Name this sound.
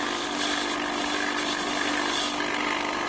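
grinding wheel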